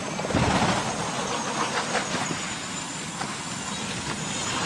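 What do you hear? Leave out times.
Military transport helicopter running with a thin high whine.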